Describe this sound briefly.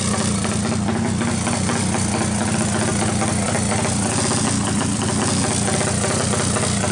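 A 350 cc drag bike's engine idling loudly.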